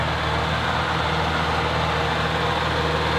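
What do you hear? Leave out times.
Tractor diesel engines running hard under load.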